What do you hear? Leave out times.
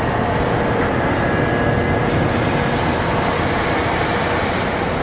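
Steady factory-floor noise of a car assembly line: a continuous mechanical rush and hum of machinery and conveyors, with a faint steady whine.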